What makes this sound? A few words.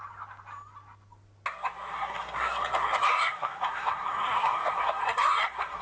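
chicken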